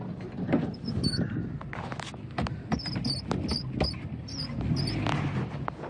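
Inside the cab of a 1987 Toyota 4Runner crawling a rough trail: knocks and rattles, with short high squeaks about three a second near the middle, over a low rumble.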